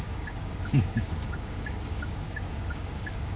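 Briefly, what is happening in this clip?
Inside a stopped car: the low rumble of the running car.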